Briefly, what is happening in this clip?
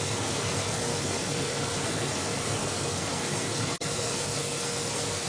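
Steady, dense machine noise of a running plastic recycling and pelletizing line, its motors and centrifugal blowers going together.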